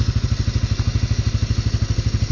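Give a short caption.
ATV engine idling steadily, with an even low pulsing that does not rise or fall in speed.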